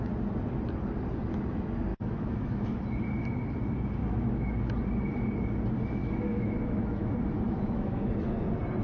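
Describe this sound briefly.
R188 subway train running on the track: a steady rumble of wheels and motors.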